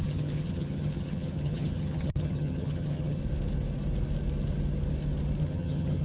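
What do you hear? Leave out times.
Steady in-cabin drone of a vehicle driving at motorway speed on a wet road: engine hum under a constant wash of tyre and road noise.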